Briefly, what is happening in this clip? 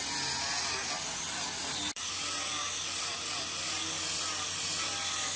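Electric angle grinder with a sanding disc running and sanding wood, a steady high-pitched hiss over the motor's hum with brief dips as the disc is lifted and moved.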